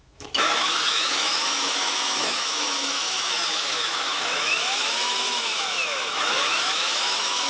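Chainsaws mounted on pivots in a marble-run machine start up about half a second in and run steadily. Their whine rises and falls in repeated arcs.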